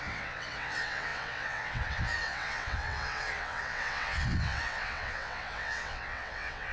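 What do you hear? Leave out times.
Canada geese honking a few times, in short calls.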